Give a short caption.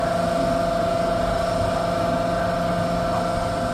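Hydraulic power unit of a precast segment inner mould running with a steady hum made of several held tones, driving the mould's hydraulic movement.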